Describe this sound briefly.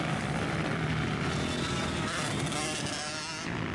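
Several motocross dirt bikes running on a dirt track, their engines revving up and down over and over as the riders accelerate, shift and back off for jumps and corners.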